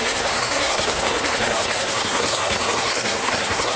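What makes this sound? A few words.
braiding machine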